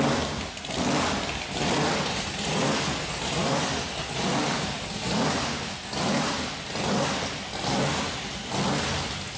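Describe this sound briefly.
Supercharged 426 Hemi of a 1969 Plymouth Barracuda drag car running loud and rough.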